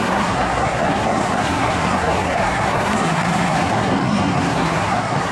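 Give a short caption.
Road traffic.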